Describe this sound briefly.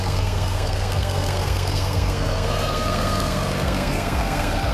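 Ford 3620 tractor's three-cylinder diesel engine running steadily under load as it pulls a spring-tine cultivator through hard ground.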